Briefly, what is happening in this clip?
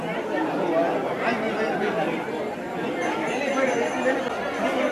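Overlapping chatter of many people talking at once, a steady hubbub with no one voice standing out.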